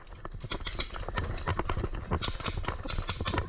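Paintball fire: a rapid, uneven string of sharp pops and knocks, several a second.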